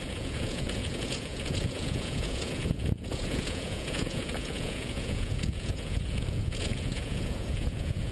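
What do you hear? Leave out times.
A downhill mountain bike ridden fast on a dusty dirt trail: tyres crunching over dirt and gravel and the bike rattling, under heavy wind buffeting on the camera microphone. The noise is loud and constant, briefly easing a few times.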